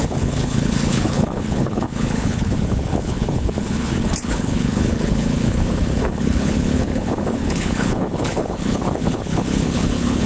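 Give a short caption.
Motorcycle engine running at a steady riding speed, with wind noise on the microphone.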